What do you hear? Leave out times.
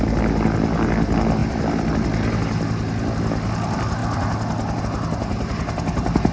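A steady high whine.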